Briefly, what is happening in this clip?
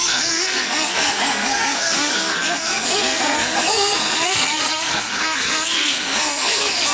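Several small nitro engines of 1/8-scale radio-controlled off-road buggies racing. Their high-pitched whines overlap and rise and fall as the cars accelerate and slow around the track.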